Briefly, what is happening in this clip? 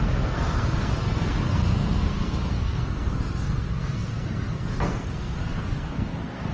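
Street traffic: vehicles passing on the road.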